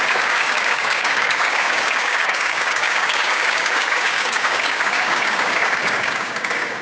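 Audience applauding: many hands clapping steadily, dying away over the last second or so.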